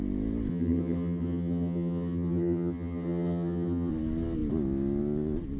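2019 Yamaha YZ450FX's single-cylinder four-stroke engine, converted to a street-legal supermoto, pulling hard under throttle. Its pitch climbs and drops back sharply several times as the revs rise and fall.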